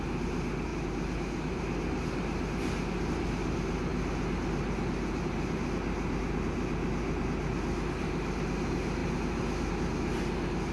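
Diesel engine of a New South Wales XPT power car running loud and steady under power as the train starts to move off.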